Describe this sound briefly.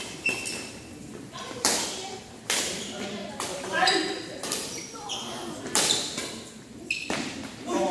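Badminton rally: sharp hits of rackets on the shuttlecock, with short squeaks of shoes on the court floor and people's voices around the court.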